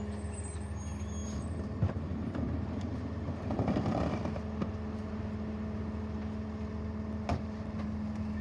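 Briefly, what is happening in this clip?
Diesel engine of a Peterbilt garbage truck with a Leach rear-loader body running steadily.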